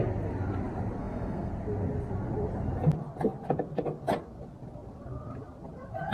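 A wrench working the clamp bolts that hold a chopper knife in place: a few sharp, separate metal clicks and clinks. A faint low hum stops about three seconds in.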